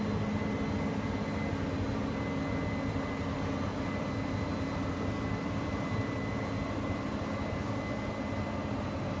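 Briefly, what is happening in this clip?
Case IH 8230 Axial-Flow combine harvester running while harvesting rice. Its engine and threshing machinery make a loud, steady noise with a constant high whine on top.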